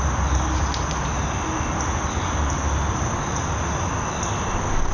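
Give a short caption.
Woodland insects trilling steadily at a high pitch.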